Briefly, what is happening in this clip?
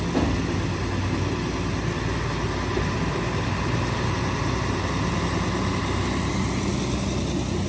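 Tipper truck's diesel engine running steadily while the dump bed is raised.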